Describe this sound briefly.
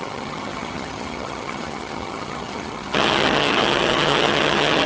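Fast river water rushing over rocks, an even hiss-like roar.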